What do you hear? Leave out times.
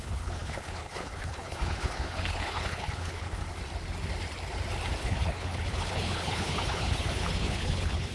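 Wind buffeting the microphone in uneven gusts, over small waves washing against a rocky shore.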